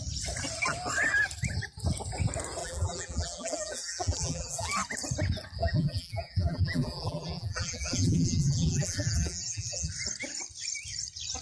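Goslings peeping in short, scattered calls among grazing domestic geese, over a steady high chirring in the background and irregular low thumps and rumbles.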